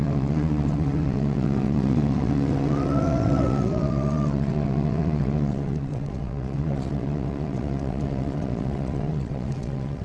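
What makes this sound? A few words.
bus engine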